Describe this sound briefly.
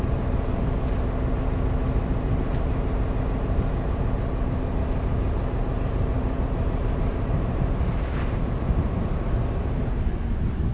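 A dhoni's motor running steadily as the boat crosses open water, with wind buffeting the microphone.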